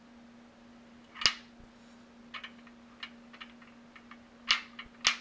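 Wooden beads on a bead maze toy clacking against each other and the wooden frame as they are pushed along the wire loops: three sharp clacks, about one and a half seconds in and twice near the end, with lighter clicks between.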